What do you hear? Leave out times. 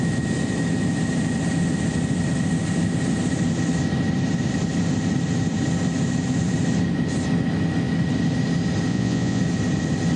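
Helicopter in steady flight heard from inside the cabin: a constant engine and rotor drone with a steady high whine over it.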